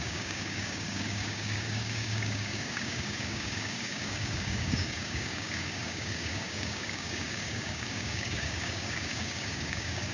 Soundscapes > Urban
by the west fountain of Glen Lake in Pitman, New Jersey 2025 05 13-12 27 37
Recorded in mid-May 2025 by the west fountain of Glen Lake in Pitman, New Jersey.
field-recording, suburban